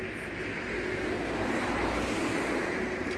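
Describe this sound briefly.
City street traffic.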